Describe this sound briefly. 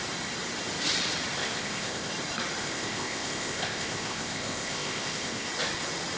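Belt and roller conveyors running steadily, a continuous mechanical rumble with a faint steady high whine and a few short knocks as cartons ride over the rollers.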